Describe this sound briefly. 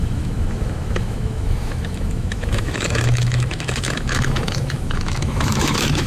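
Plastic bags and cat-food packets rustling and crinkling as they are handled, over a steady low rumble.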